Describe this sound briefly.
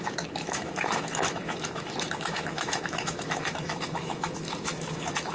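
A dog eating a wet mash of chicken, brown rice, egg and vegetables from a plastic bowl: continuous wet chewing and smacking, broken by irregular short sharp clicks.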